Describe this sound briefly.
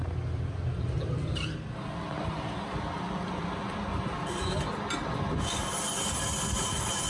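Metalworking machine running on metal.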